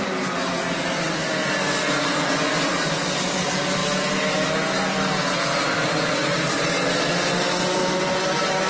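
Several racing karts' small two-stroke engines buzzing together, their pitches rising and falling as they work through the corners. The sound grows gradually louder toward the end as the pack comes closer.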